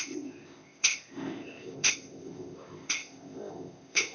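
Scissors snipping through a stack of folded warqa pastry. There are five short, sharp snips, about one a second.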